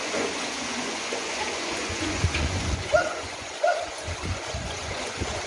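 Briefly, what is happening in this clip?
Muddy floodwater rushing down a flooded road: a steady rushing, gurgling noise.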